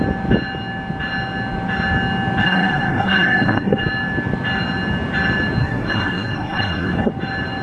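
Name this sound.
train bell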